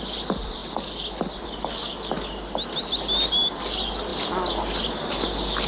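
Small birds chirping, with a run of sharp, evenly spaced taps at about two a second that stops about two and a half seconds in.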